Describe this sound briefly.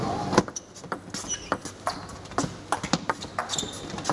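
A table tennis rally: the ball clicking off the bats and the table in a quick, irregular series. Short high squeaks come through between the clicks, from the players' shoes on the court floor.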